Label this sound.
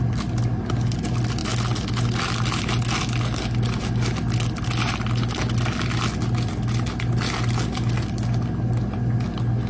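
plastic wrapping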